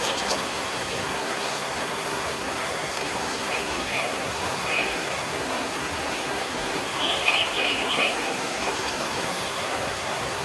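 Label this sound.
rain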